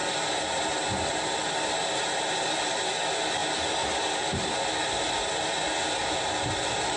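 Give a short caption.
Hand-held gas torch flame hissing steadily as it heats bismuth chips in a small metal dish, with a few sharp clicks and taps.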